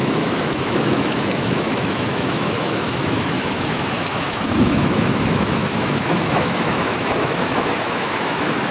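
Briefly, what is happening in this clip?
Torrential thunderstorm downpour: heavy rain pouring down in a loud, steady hiss.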